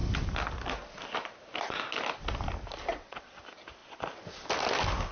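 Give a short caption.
Paper rustling and crinkling as a shop-vac filter bag and its paper instruction sheets are handled and unfolded, with crisp ticks and crackles throughout. About four dull low thumps are mixed in.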